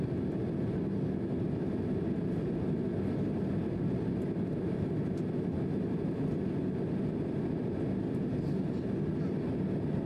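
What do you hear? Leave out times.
Steady low rumble of cabin noise inside a Boeing 767-300 airliner during pushback, even and unchanging throughout.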